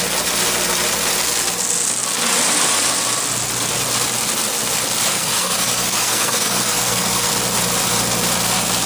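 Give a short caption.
Vincent VS8 8-inch shredder running: its electric motor hums steadily while the rotor spins through the teeth of a stationary comb, shredding soaked raw pistachios.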